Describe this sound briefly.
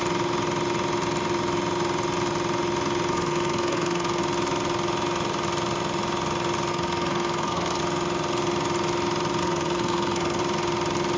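8mm film projector running during the film transfer: a steady mechanical hum with a few fixed tones over hiss, unchanging throughout. Regular 8mm film carries no sound, so the trains on screen are not heard.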